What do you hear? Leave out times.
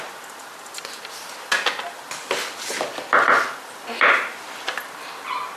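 Scattered light taps and clicks of a makeup brush against a plastic eyeshadow palette.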